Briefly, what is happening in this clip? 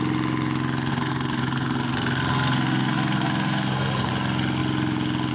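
Two-wheel hand tractor's single-cylinder diesel engine running steadily under load as it drags a levelling board through paddy mud.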